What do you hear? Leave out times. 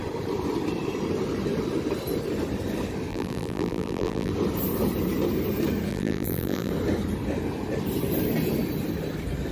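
Freight cars rolling past close by: a steady rumble and clatter of wheels on rail.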